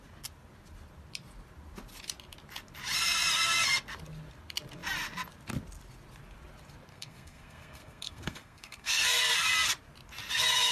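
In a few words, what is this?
electric screwdriver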